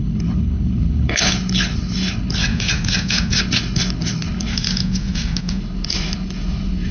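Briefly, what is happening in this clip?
Hands handling an LED bulb and screwing its metal screw base into a plastic lamp socket adapter: bursts of rapid scratchy clicking and scraping.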